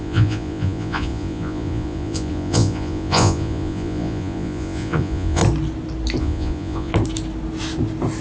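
A linear mechanical keyboard switch being opened in a metal switch opener: a few sharp plastic clicks and snaps as the housing is pressed and pried apart, the loudest about three and a half seconds in.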